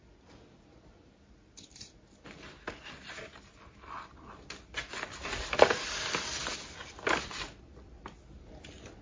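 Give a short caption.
Rustling and crinkling of a fabric-wrapped parcel being unwrapped by hand: twine pulled off, and cloth and tissue paper unfolded and handled.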